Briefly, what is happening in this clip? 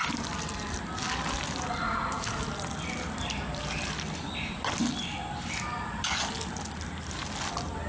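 Metal spoon mixing raw minced chicken and shredded cabbage momo filling in a metal pan.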